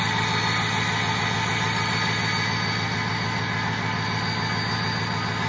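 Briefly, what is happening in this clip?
Ford 6.0 Powerstroke V8 turbo-diesel idling steadily while warming up after a cold start.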